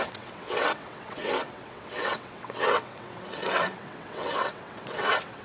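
Farrier's hoof rasp filing a miniature zebu bull's hind hoof: about eight steady, rhythmic strokes, one every three-quarters of a second.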